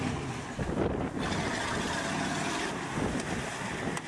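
1991 Ford F250's 7.3-litre IDI V8 diesel engine running hard under load as the truck is driven, with a dense rush of noise over it. A single sharp tick near the end.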